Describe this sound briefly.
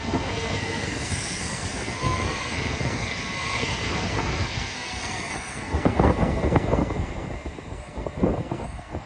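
c2c Class 357 electric multiple unit pulling away from the platform: a rumble of wheels on rail with a traction whine that climbs steadily in pitch as it gathers speed.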